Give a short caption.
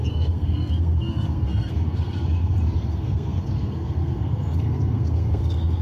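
Outdoor ambience: a steady low rumble with small birds calling over it, first a quick run of about ten repeated chirps.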